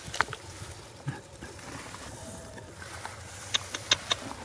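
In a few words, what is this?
water splash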